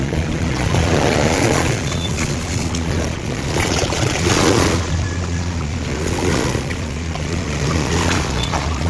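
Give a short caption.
Wind on the microphone over a steady low hum, with small waves washing against the shore.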